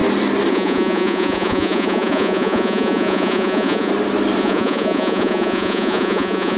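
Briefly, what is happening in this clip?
Electric pressure washer (jet pump) running steadily: a constant motor hum under the hiss of the water spray used to wash an AC indoor unit's coil.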